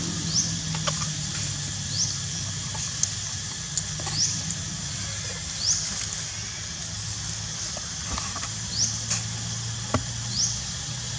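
Outdoor ambience: a high, short rising chirp repeats every second or two over a low steady hum, with scattered faint clicks.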